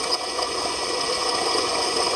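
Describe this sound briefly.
Dragflow submersible agitator dredge pump running underwater while pumping slurry, heard through the water: a steady mechanical drone with several held tones and a constant stream of small clicks and crackles.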